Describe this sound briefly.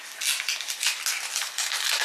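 A paper envelope being torn open by hand: a quick run of short paper rips and crackles.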